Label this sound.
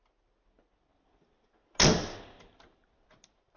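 thump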